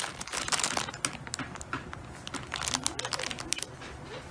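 Clear plastic bag of embroidery floss skeins crinkling as it is handled and turned over in the hands, busiest in the first second and a half and thinning out toward the end.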